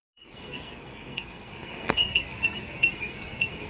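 Small metal bells tinkling in short, high, ringing pings about three times a second, with one sharp click about two seconds in.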